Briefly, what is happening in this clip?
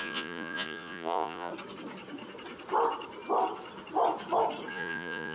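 Standard poodles giving short barks, about a dozen, singly and in quick pairs.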